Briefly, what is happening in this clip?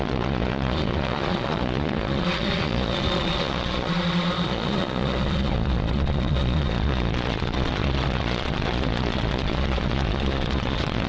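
Hexacopter's electric motors and propellers whining steadily, the pitch shifting a little as it manoeuvres, with wind rushing over the onboard microphone.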